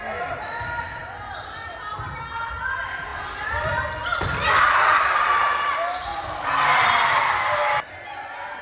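Volleyball rally in an echoing gymnasium: the hollow smacks of the ball being served, passed and hit, under steady chatter and calls from players and spectators. Two loud bursts of crowd shouting come about four and six and a half seconds in, the second cutting off sharply.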